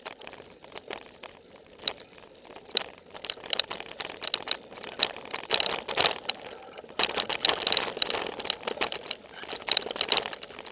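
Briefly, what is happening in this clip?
A mountain bike rattling and clattering on a downhill dirt trail: knocks and rattles of the bike and the crunch of its tyres on dirt, picked up by a camera mounted on the bike or rider.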